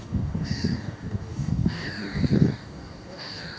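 A bird calling three times, each call a harsh falling note, the middle one the longest, over low rumbling noise.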